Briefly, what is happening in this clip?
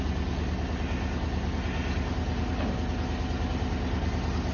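GMC one-ton dump truck's engine idling steadily.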